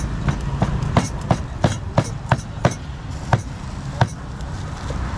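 Meat cleaver chopping grilled pork on a round wooden chopping block: about a dozen sharp chops, roughly three a second, spacing out and stopping about four seconds in.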